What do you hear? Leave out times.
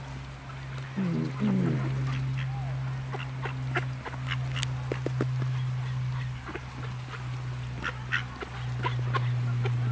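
Mallards quacking now and then, with many short soft clicks and a steady low hum underneath.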